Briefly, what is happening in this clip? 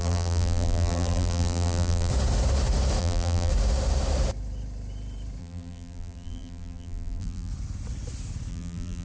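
Motorcycle riding sound from a BMW R 1250 GS Adventure's boxer-twin engine.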